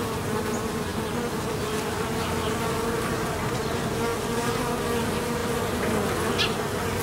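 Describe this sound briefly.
Honeybees buzzing at the hive entrance: a steady drone of many wingbeats, its pitch wavering slightly as bees fly in and out close by.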